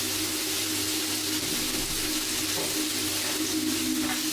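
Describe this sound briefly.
Chopped onions sizzling in olive oil in a hot nonstick grill pan, a steady hiss.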